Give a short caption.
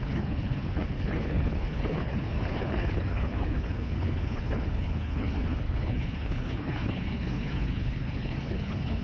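Off-road motorcycle engine running as the bike rides along a trail, with wind noise on the microphone.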